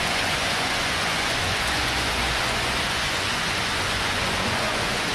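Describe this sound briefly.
Steady rushing wash of a flooded city street: motor traffic ploughing slowly through floodwater, with a low engine rumble underneath.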